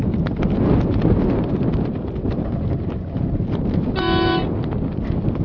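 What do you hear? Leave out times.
Wind buffeting the camera's microphone in a steady low rumble, with irregular light knocks.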